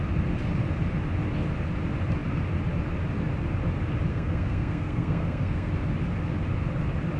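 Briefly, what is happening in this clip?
Hamburg U-Bahn DT4 metro train heard from inside the car as it runs along the track.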